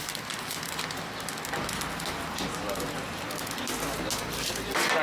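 Open wood-and-charcoal fire crackling and popping in a döner grill, with frequent sharp snaps over a steady hiss. A brief louder noise comes right at the end.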